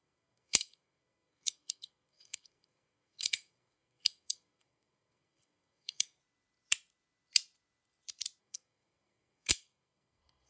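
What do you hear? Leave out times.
Compoform metal fidget being worked by hand.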